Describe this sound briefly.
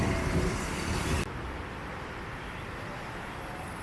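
Road traffic close by: vehicles and motorbike engines passing.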